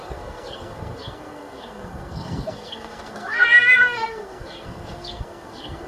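Cat yowling in a face-off with another cat: a low, drawn-out growling moan that wavers in pitch, with one loud rising-and-falling yowl about three and a half seconds in. These are threat calls made before a fight.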